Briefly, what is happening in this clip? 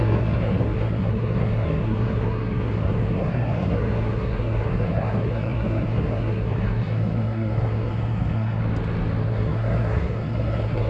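A light aircraft's engine and propeller droning steadily, heard from inside the cabin with air rushing in through the open jump door.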